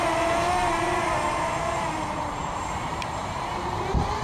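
QAV250 racing quadcopter's motors and propellers buzzing in flight, the pitch wavering up and down as the throttle changes. A short low thump about four seconds in.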